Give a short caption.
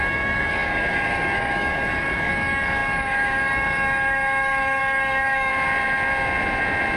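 Wind rushing over a camera on the nose of a Hobbyking Bixler RC plane in flight, with the plane's electric motor in the background.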